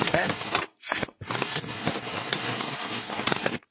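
Loud noise full of rapid clicks coming through a participant's unmuted microphone in an online meeting, band-limited like call audio, breaking off twice about a second in and stopping shortly before the end.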